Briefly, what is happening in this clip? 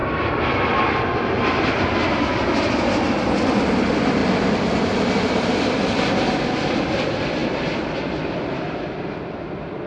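Twin-engine Boeing 777-300 jet airliner on landing approach passing low overhead.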